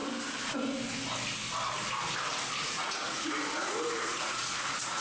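Shower running, a steady spray of water in a tiled shower stall, with a man's short voice sounds over it a few times.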